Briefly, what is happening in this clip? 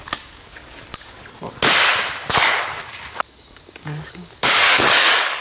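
Shotguns firing on a pheasant drive.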